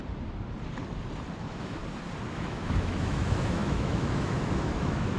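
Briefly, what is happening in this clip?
Wind buffeting the microphone over surf on an open beach: a steady rushing hiss with a low rumble.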